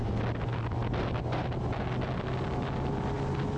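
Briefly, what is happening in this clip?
Kawasaki Ninja ZX-10R's inline-four engine running steadily under way, its pitch drifting slowly up and down with the throttle, over a constant rush of wind noise on the microphone.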